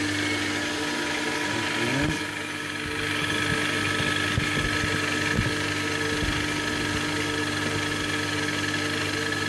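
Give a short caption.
Milling machine spindle running a homemade two-insert APMT carbide cutter through cold-rolled steel, cutting a shoulder: a steady mechanical whine of several held tones.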